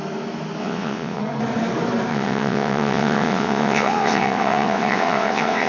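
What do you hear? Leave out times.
A pack of four-cylinder speedway sedans racing on a dirt track, several engines running hard at once and rising and falling in pitch as the cars go through the corners.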